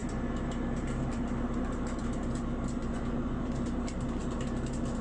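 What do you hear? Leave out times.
A boat's engine running steadily with a constant hum, with frequent light clicks and rattles over it.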